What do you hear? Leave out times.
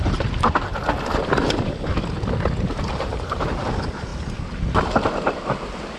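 Mountain bike descending a rocky trail at speed: wind rumbling on the microphone, with tyres rolling over stones and frequent sharp clicks and knocks from the bike rattling.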